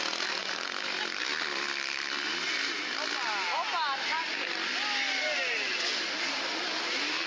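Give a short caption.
Racing quad bikes (ATVs) running on a dirt track, their engines revving up and down in pitch as they accelerate through the corners.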